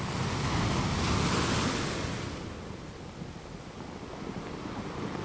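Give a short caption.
Shallow surf washing up a sandy beach.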